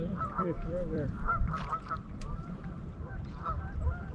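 A flock of geese honking, many short calls overlapping, several a second.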